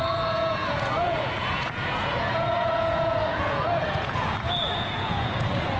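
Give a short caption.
Din of a big hall full of indoor volleyball games: volleyballs thumping as they are struck and bounce on the courts, over a steady mix of players' and spectators' voices, with brief high-pitched tones now and then.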